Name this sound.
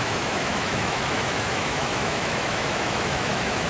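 rain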